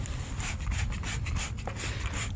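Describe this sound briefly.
Plastic trigger spray bottle pumped over and over, a long run of short, hissing spritzes of degreaser onto a mower deck, with a low rumble underneath.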